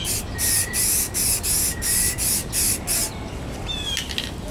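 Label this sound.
spray can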